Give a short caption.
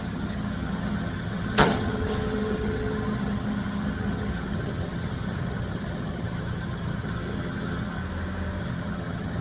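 Hitachi ZX200 excavator's diesel engine running steadily while it digs and loads dirt, its note swelling and easing with the work.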